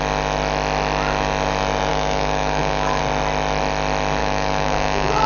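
Steady electrical mains hum in the recording, a constant buzzing drone that does not change.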